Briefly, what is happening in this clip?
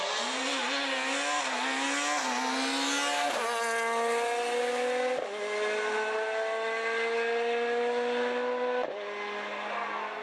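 Ford Fiesta S2000 rally car's two-litre four-cylinder engine working hard on a stage.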